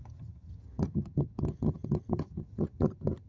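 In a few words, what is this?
cutting board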